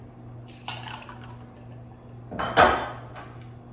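Metal bar tools clinking: a steel jigger and cocktail shaker tin as a measure of liqueur is poured into the iced shaker. There is a sharp click about a second in and a louder clatter just under three seconds in, then a couple of lighter clicks.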